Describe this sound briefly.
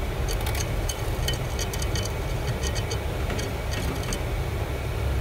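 Djungarian hamster licking and nibbling at the glass wall of its enclosure: faint, small, sharp clicks and ticks in irregular clusters.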